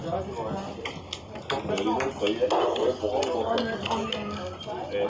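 Indistinct voices talking in a room, broken by several sharp clicks and knocks. The loudest knock comes about two and a half seconds in.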